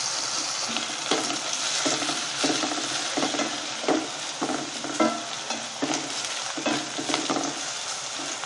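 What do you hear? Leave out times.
Chopped onions and whole spices (bay leaf, cinnamon, cloves, cardamom) sizzling steadily in hot oil in a pan as they brown.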